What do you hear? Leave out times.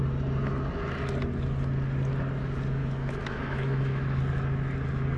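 A steady low motor drone runs throughout, with a few small clicks and rattles from the rubber landing net and hook being handled.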